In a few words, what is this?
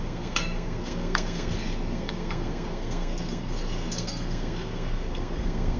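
cutlery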